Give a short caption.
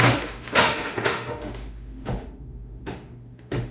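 A deck of oracle cards being shuffled and handled on a wooden tabletop: a long run of light clicks and card rustles.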